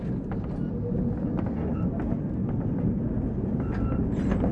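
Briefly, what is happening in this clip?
Lisbon tram 28 streetcar running along street track, heard from on board: a steady rumble of wheels on rails with frequent clicks and knocks from the track and car body.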